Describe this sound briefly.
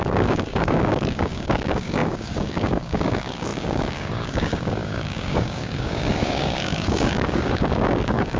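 Engines of a pack of racing ATVs revving hard through deep sand, the throttle rising and falling again and again as the quads climb the dunes.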